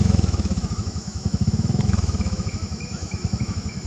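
A small engine running, heard as a rapid low pulsing that eases in the middle and swells again near the end.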